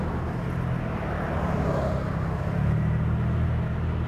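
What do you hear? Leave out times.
Diesel locomotives of an approaching freight train, their engines droning low and steadily and growing louder as the train draws nearer.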